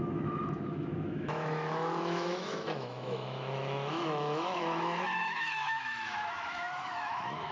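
Two drift cars sliding in tandem, engines revving up and down through the drift over screeching tyres, from about a second in. Before that, engines idle low and steady. Near the end one engine's pitch falls away.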